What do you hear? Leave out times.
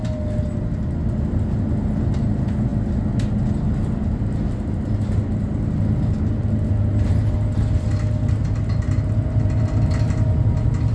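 Interior of a Scania K94UB city bus on the move: its diesel engine and ZF automatic gearbox running under way with a steady low rumble, a faint wavering whine, and light rattles from the body.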